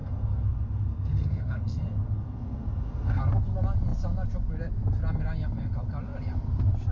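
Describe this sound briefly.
Voices talking over the steady low rumble of road and engine noise inside a moving car's cabin.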